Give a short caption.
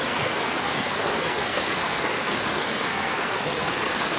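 Mountain stream in spate after heavy rain, flowing fast and roaring: a steady, unbroken rush of water with no pauses or changes.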